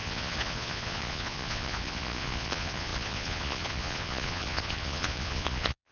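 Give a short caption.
Steady spring rain falling on grass and leaves, with scattered light drop ticks over a heavy low rumble.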